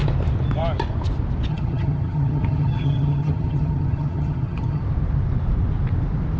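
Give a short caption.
Tennis doubles play: a few sharp racket-on-ball hits and faint players' voices over a steady low rumble.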